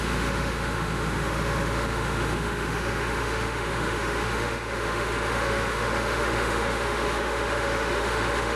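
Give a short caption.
Tractor engine idling steadily, a constant low running sound throughout.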